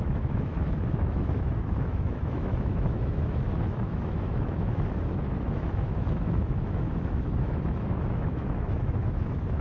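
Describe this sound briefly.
Steady low rumble of wind buffeting the microphone, mixed with road and tyre noise from a car driving along a multi-lane road.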